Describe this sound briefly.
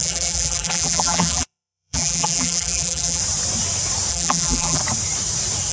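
Outdoor ambience: a steady high insect drone over a low wind rumble, with a few small clicks and rustles.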